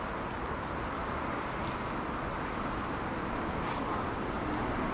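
Steady rumble and hiss of a city tram, with two brief clicks about two and four seconds in.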